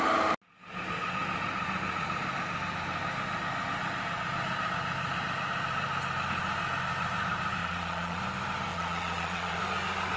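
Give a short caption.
Heavy diesel machinery running.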